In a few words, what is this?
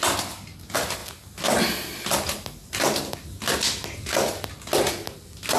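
footsteps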